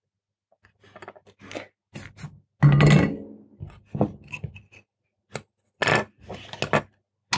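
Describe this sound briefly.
Handling noise from a small printed circuit board being picked up, turned over and set down on a desk: scattered light clicks and taps.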